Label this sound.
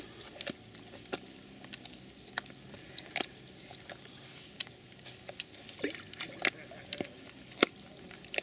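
clicks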